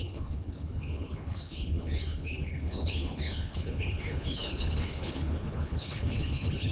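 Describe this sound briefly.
Many small birds chirping busily in quick, overlapping calls, over a steady low rumble.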